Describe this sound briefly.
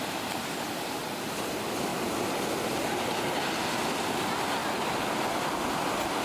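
Surf washing up and running back over a sandy beach in a steady rush, with some wind on the microphone.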